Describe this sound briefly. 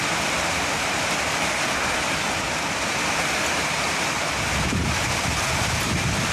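Steady rushing of water.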